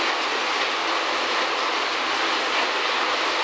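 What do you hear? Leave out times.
Steady, loud machinery drone with an even rushing noise.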